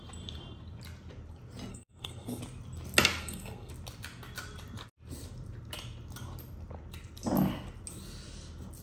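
Close-up eating sounds of a man eating fish with his fingers: chewing and wet mouth noises, with a sharp click about two and a half seconds in and a louder mouth sound near the end. The sound cuts out for a moment twice.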